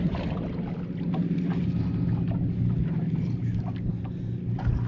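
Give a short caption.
A boat motor running with a steady low hum.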